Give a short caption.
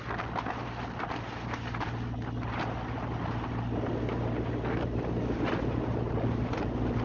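Fishing boat under way: its engine runs with a steady low drone, under wind buffeting the microphone and the hiss of the bow wave and spray, which swells and fades irregularly.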